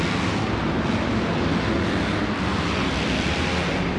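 A pack of motocross dirt bikes racing, their engines running together in a loud, steady din inside a covered arena.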